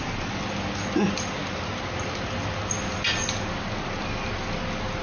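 A cat gives one short mew that falls in pitch about a second in, with a few light clicks and taps of play around it.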